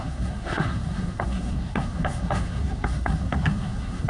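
Chalk writing on a blackboard: a faint, irregular run of short taps and scrapes as letters are chalked in.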